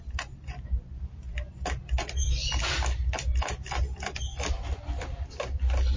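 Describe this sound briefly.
A small blade scraping the coating off the copper traces on a Polytron LED TV's panel circuit board, a run of small irregular clicks and ticks over a low hum. It is the scraping stage before a trace is cut.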